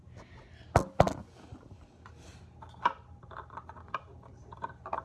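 Hard objects being handled: two sharp knocks about half a second in, then a run of light clicks and taps.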